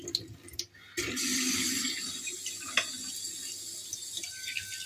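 Kitchen tap running into a sink, turned on about a second in, with a single knock a couple of seconds later.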